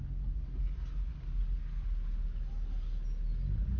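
4x4 truck driving on a sandy track, heard from inside the cab: a steady low engine and road rumble.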